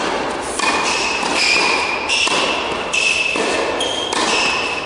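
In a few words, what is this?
tennis ball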